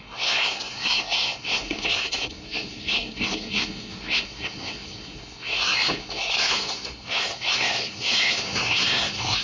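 Traxxas Slash RC truck driven in short throttle bursts through mud, its motor whining up and down in pitch as the tyres spin. Near the end a low steady hum comes in underneath.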